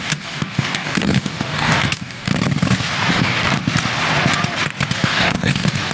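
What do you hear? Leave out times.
Sustained ragged musket fire from a line of black-powder rifle-muskets: many sharp shots overlapping at irregular intervals with no let-up.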